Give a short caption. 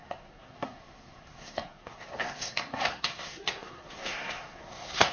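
Fingernails picking and scratching at the tape and flap of a cardboard shipping box.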